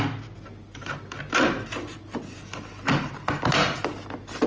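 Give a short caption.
Hands handling a TV stand's neck and its cable cover: rubbing and fumbling with several sharp clicks and knocks.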